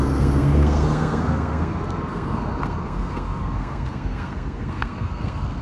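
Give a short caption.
Road traffic beside a sidewalk: cars driving past.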